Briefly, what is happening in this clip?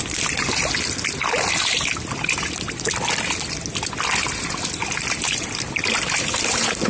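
A hand groping through shallow muddy water and soft mud: irregular small splashes, slops and squelches, scattered throughout.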